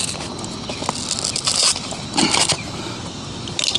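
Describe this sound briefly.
Closed-cell Armaflex foam pipe insulation being trimmed with a knife and rubbed into place, a run of irregular short scraping and rubbing sounds.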